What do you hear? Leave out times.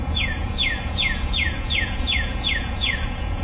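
A steady, high-pitched insect chorus of crickets or similar insects.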